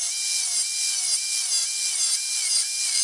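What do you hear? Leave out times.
Ryobi cordless angle grinder with a thin slitting disc running at high speed and cutting slits into the corner of a steel bar.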